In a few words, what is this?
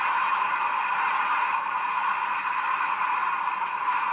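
background noise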